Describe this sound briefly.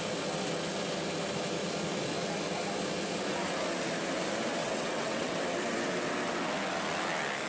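A field of grasstrack dirt bikes revving together at the starting line: a dense, wavering blend of many engines.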